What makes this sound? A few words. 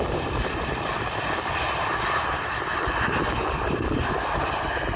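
jet engine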